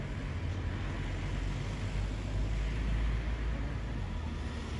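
Steady low rumble under an even hiss of outdoor background noise, swelling slightly in the middle.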